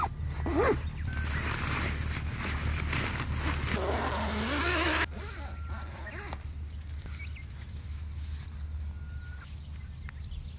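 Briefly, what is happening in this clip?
Nylon sleeping bag and tent fabric rustling and crinkling as the sleeping bag is stuffed into its sack and the tent is handled, with sharp crackles.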